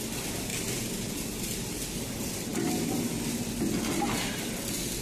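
Steady machinery noise from a beam welding machine. About two and a half seconds in there is a sudden mechanical clunk with a short whir, and a second, shorter one about a second later, as the machine's mechanisms move.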